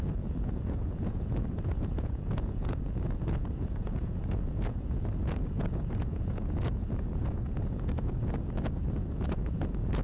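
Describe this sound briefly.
Steady, loud wind buffeting the microphone of a bike-mounted camera on a road bike riding at race speed in a pack, with many scattered sharp clicks throughout.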